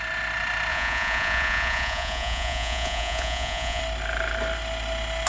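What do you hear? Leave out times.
Woodland Mills Grindlux 4000 sawmill blade sharpener running: its motor and grinding wheel hum steadily while the advancer indexes the band blade.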